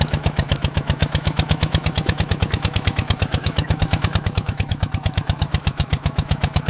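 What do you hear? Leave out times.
Kubota ZT 180 single-cylinder diesel engine running, its exhaust giving a rapid, even train of sharp pops.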